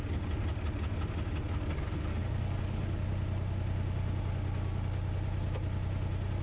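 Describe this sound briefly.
U445 tractor's four-cylinder diesel engine running steadily, heard from inside the cab.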